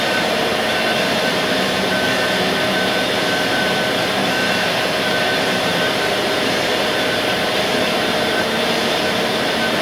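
Cooling fan whirring steadily, with faint whining tones in it; the higher whine fades out about eight and a half seconds in.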